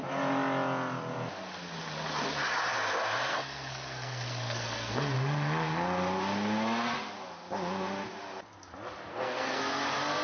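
Classic Porsche 911 rally cars' air-cooled flat-six engines revving hard as several cars pass in turn. The pitch repeatedly climbs, then drops sharply at gear changes and lifts, with sudden jumps from one car to the next.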